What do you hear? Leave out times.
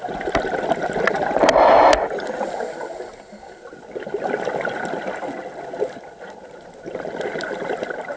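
Scuba diver's regulator underwater.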